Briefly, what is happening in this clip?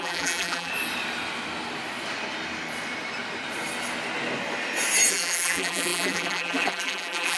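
Double-stack intermodal freight cars rolling past on steel rails: a steady rumble and rattle of wheels on track, with brief high-pitched wheel squeals and clanks at intervals.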